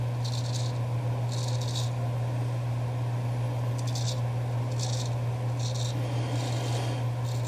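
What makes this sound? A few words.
straight razor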